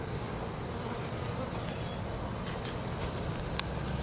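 Honey bees from a freshly installed package buzzing steadily around the hive. A thin high tone runs for about a second and a half from two and a half seconds in, and a single sharp click comes about three and a half seconds in.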